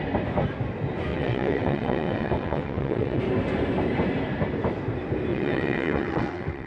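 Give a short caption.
Toshiba electric multiple unit pulling out of a station.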